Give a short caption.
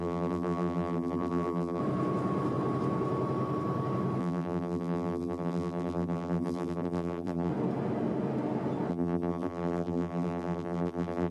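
Peterbilt semi-truck's diesel engine and road noise droning steadily inside the cab while cruising at highway speed, with a steady higher tone over the drone.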